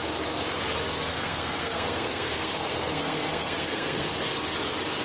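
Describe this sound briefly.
Plaster spraying machine running steadily, its motor and pump feeding gypsum plaster through the hose to the spray lance, with a continuous hiss over a steady low hum.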